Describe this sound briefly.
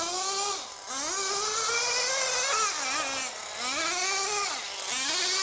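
Traxxas Jato 3.3 nitro RC stadium truck's small glow-fuel engine revving up and down over and over as it is driven.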